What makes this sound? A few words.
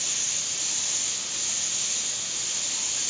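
airbrush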